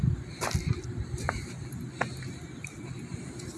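Light footsteps on pavement, three sharp steps under an irregular low rumble.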